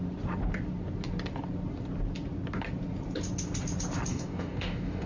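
Irregular light clicks and taps of a spice jar as curry powder is shaken and tapped out into a plastic mixing bowl, with a quick rattle of small clicks about three seconds in. A low steady hum runs underneath.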